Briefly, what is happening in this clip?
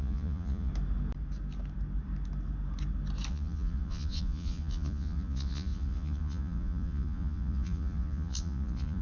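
Scattered light clicks and taps of small tools and parts being handled during a laptop repair, over a steady low hum.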